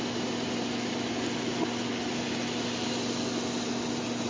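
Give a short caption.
A steady electrical hum with a low buzz, as of an appliance running.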